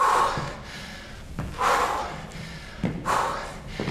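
A man breathing out hard three times, roughly every one and a half seconds, from the exertion of weighted lunges. A couple of faint soft thuds come between the breaths.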